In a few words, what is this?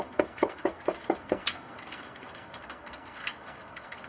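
door knock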